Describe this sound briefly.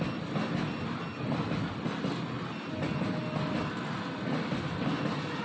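Freight train of flatcars loaded with long steel rails rolling past, a steady rumble with wheel clatter.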